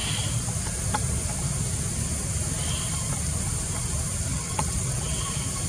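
Steady outdoor ambience: a high, even hiss over a low rumble, with a few faint clicks and three short, faint high-pitched notes spread through it.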